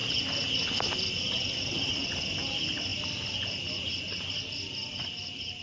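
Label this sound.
cricket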